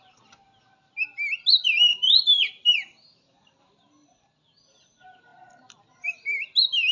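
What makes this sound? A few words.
magpie-robin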